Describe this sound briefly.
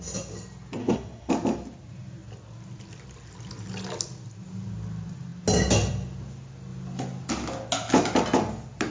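Wooden spatula stirring thin tomato soup in a steel pan: liquid sloshing, with the spatula scraping and knocking against the pan.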